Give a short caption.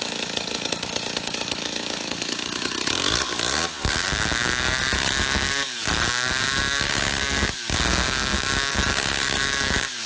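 Stihl two-stroke chainsaw cutting through a eucalyptus log.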